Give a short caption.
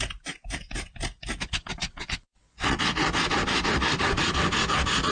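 Woodworking with hand tools.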